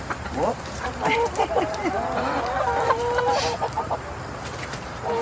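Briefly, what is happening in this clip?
A flock of backyard hens clucking and calling over one another as they crowd in to be fed.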